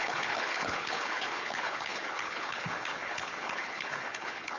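Audience applauding: many people clapping in a dense, even patter that thins slightly toward the end.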